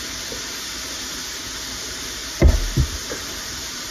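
A drink bottle set down on a kitchen counter: one sharp knock about two and a half seconds in, then a softer second knock, over faint room hiss.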